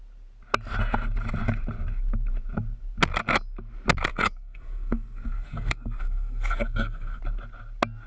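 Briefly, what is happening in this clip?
Shotgun shots fired at ducks overhead.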